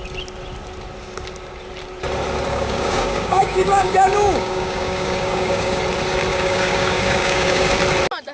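A small car driving past close by on a dirt road: steady engine hum and tyre noise, growing louder about two seconds in. A few brief shouted voices come over it a little past the middle.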